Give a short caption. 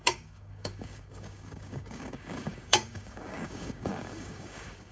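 A fabric seat cover being pulled and tugged over a vehicle's rear bench seat: rustling cloth with scattered knocks and sharp clicks.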